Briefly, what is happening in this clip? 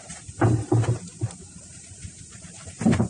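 Masala-coated eggplant slices sizzling in shallow oil in a nonstick pan: a steady high hiss with scattered crackles.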